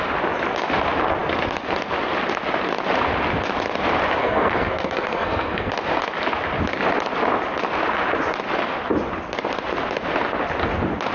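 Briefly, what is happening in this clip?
Fireworks going off without a pause.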